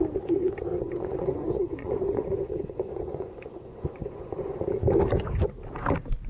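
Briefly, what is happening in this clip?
Muffled underwater sound of water around a submerged camera: a steady hum with small clicks.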